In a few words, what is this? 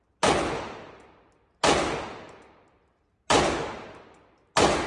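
pistol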